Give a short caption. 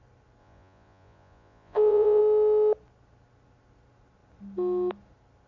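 Phone ringback tone on an outgoing call.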